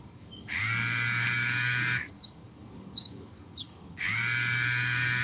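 Fishing reel cranked fast in two bursts of about a second and a half each, a steady gear whine that rises briefly in pitch as each burst starts: a stop-and-go lure retrieve.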